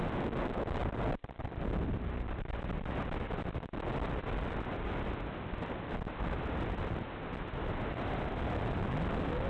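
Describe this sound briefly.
Rushing wind and propeller noise from a flying wing's onboard FPV audio in fast, low flight.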